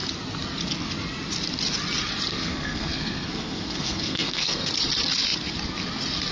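Leafy green vegetable plants rustling and crackling as they are pulled and handled by hand, with a cluster of sharper crackles about four to five seconds in.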